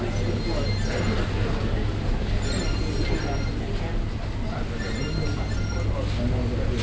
at the airport, terminal 1 in the shopping zone of the deaprture area
international city scapes and social ambiences